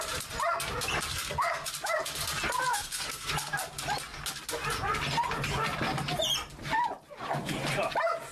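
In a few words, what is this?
dog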